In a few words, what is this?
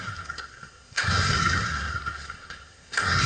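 snowmobile engine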